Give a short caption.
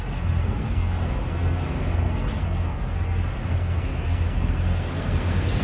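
Road traffic with a box truck approaching and driving past.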